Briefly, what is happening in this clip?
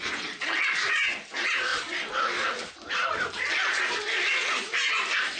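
Shiba Inu puppies yapping and growling in a long run of loud bursts as they play-fight.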